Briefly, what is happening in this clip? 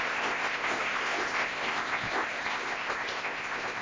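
Audience applauding.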